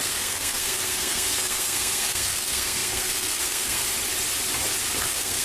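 Sliced porcini mushrooms sizzling steadily in hot olive oil in a frying pan, stirred with a wooden spatula.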